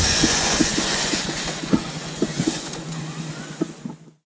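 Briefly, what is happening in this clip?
Traxxas TRX-4 RC crawler's electric motor and drivetrain humming as it crawls over roots and sand.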